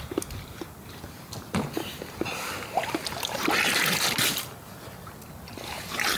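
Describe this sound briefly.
Water splashing and trickling as a water bottle is dipped and filled in a shallow pond, after a few light clicks and taps.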